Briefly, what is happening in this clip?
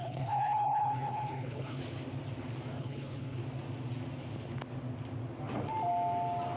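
Interior running noise of an MTR East Rail line R-train electric multiple unit under way.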